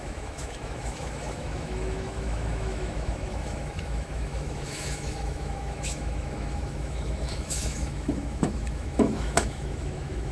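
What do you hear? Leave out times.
A low, steady vehicle rumble with a faint hum, broken by a few sharp clicks and knocks.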